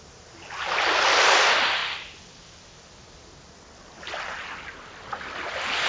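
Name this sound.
waves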